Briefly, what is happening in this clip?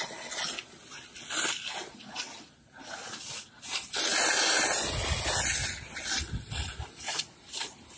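Hose-fed spray wand hissing in uneven bursts as it sprays white shading paint onto a greenhouse's plastic-film roof.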